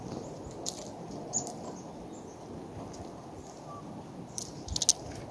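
Mostly near silence, broken by a few faint sharp clicks. About four and a half seconds in comes a quick cluster of clicks and a soft thump: a black-capped chickadee landing on a palm of sunflower seeds and stirring the seeds.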